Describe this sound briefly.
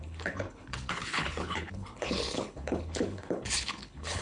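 Metal chopsticks and spoon clinking against stainless steel bowls and a metal serving tray while eating, with chewing between the clinks.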